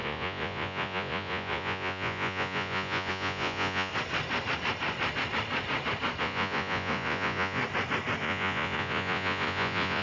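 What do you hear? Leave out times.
Steam locomotive working hard on the approach: a steady rapid rhythm of exhaust beats, with some hiss, that grows louder as the engine draws nearer.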